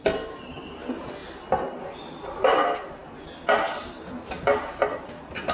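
Plastic spatula knocking and scraping on a baking tray as roasted butternut squash cubes are pushed off into a glass bowl, about seven sharp knocks roughly a second apart.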